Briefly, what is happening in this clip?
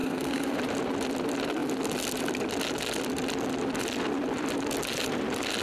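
On-board riding noise from a bicycle-mounted camera in city traffic: steady wind and road rumble with a constant low hum and scattered clicks and knocks from the road surface.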